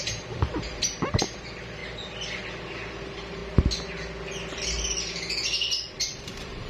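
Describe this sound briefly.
Several caged lovebirds chirping in a busy, high chatter.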